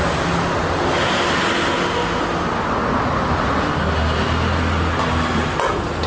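Steady road traffic noise with a low engine rumble that grows stronger about halfway through. A couple of light metal clinks come near the end as an aluminium pot lid is lifted.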